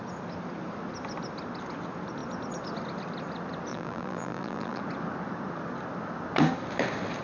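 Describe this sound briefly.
Small birds chirping faintly.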